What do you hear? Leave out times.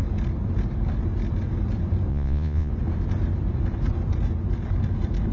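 Car driving on a wet road, heard from inside the cabin: a steady low rumble of engine and tyre noise.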